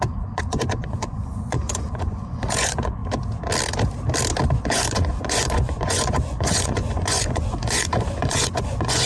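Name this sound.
ratchet wrench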